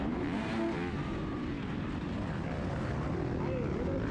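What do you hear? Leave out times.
Several motocross bikes racing on a supercross track, engines revving up and down continuously as the riders work the throttle.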